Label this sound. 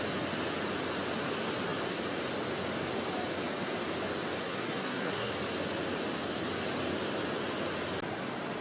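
surf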